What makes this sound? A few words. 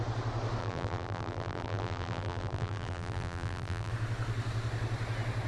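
ocean waves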